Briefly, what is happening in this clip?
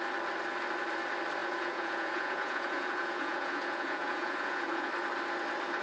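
Small electric water pump running with a steady hum that holds one pitch throughout, pushing water through a three-stage drinking-water filter.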